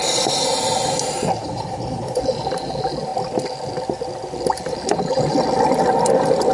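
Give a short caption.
Scuba diver's breathing through a regulator, heard underwater.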